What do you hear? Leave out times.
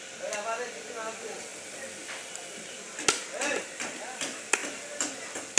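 Heavy knife blade chopping catfish on a round wooden chopping block.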